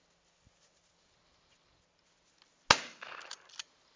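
A single gunshot about three seconds in, with a short ringing tail and a couple of smaller cracks after it.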